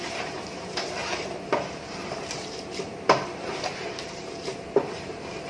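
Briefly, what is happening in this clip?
Hands kneading pearl millet (bajra) flour dough in a stainless steel plate: faint scraping and pressing, with a few light knocks against the steel.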